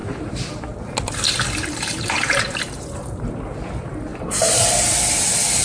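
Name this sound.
water tap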